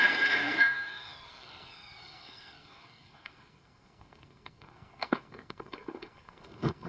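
Angle grinder cutting into a steel bracket, switched off about half a second in; the disc spins down with a falling whine over about two seconds. After that come a few light clinks and knocks as the tools are handled.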